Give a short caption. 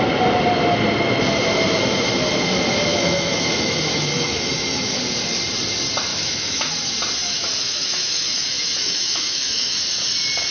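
Shin-Keisei N800-series electric train arriving and braking. Its inverter and traction-motor whine falls steadily in pitch as it slows.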